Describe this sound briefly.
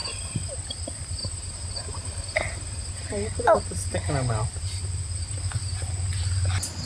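Sheltie puppies playing on grass: mostly quiet.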